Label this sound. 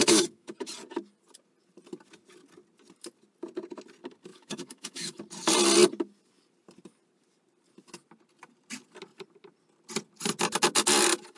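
cordless drill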